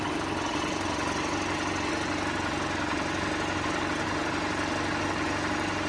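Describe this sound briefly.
Snowmobile engine idling steadily, an even unchanging drone.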